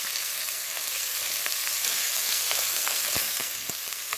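Freshly added sliced onions sizzling steadily in hot oil in a pan, with a few scattered pops.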